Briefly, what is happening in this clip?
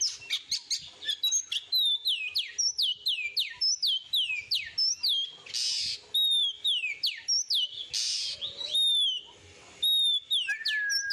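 Oriental magpie-robin (kacer) singing. It opens with quick runs of sharp, falling whistles.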